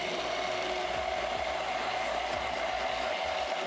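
Hand-held immersion blender switching on and running steadily in a tall plastic cup, with an even motor whine, as it emulsifies soy milk and oil into eggless mayonnaise.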